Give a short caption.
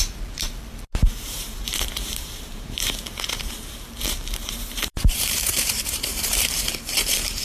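Homemade fidget toys being handled: sharp clicks and taps scattered throughout, with stretches of crinkling, rustling paper and tape.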